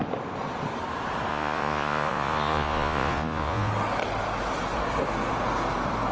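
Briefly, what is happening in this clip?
Cars driving past on a street, a steady rush of tyre and engine noise.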